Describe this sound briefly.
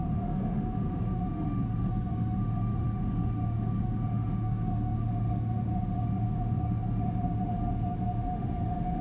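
Boeing 777-300ER cabin noise during pushback, heard from a window seat.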